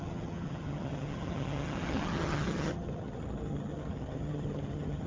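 Street traffic with vehicle engines running. A vehicle grows louder about one and a half to two and a half seconds in, then the sound cuts abruptly to a quieter, steady rumble.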